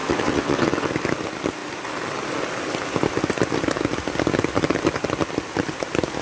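Heavy monsoon rain pouring down, a dense steady hiss filled with many close individual drop hits.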